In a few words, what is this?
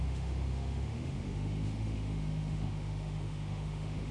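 engine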